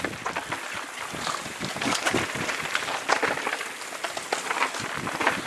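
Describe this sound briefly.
A YT Tues CF downhill mountain bike riding down a forest trail. Its tyres crackle over dry leaves and dirt, and the bike rattles steadily, with frequent sharp knocks as it goes over roots and stones.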